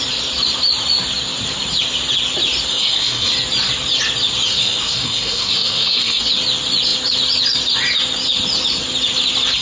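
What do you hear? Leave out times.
A brood of newly hatched chicks peeping continuously, a dense chorus of short high cheeps.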